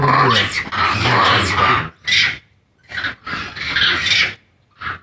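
Monkey screaming in distress in a run of shrill cries: one long scream of about two and a half seconds, then several shorter ones.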